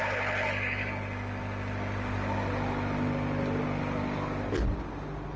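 Refurbished Tata 709 four-cylinder diesel engine of a 40 kVA silent generator set running steadily at constant speed after an automatic start. There is a single knock about four and a half seconds in.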